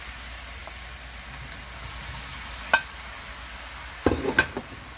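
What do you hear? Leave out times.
Soy-sauce glaze sizzling and bubbling at a boil in a nonstick wok.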